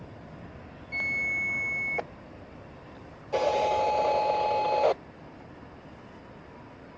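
Two long signal blasts from a departing passenger train's horn. The first is high and clean, about a second long. The second, about a second later, is louder and lower with a rushing edge and lasts about a second and a half.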